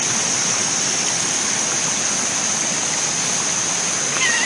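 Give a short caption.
Steady high-pitched insect chorus, with faint rustling and handling noises as the camera moves through vegetation.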